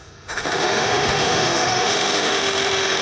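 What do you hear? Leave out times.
Jensen 25GR model steam engine running.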